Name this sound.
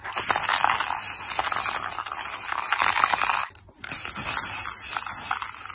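spray paint can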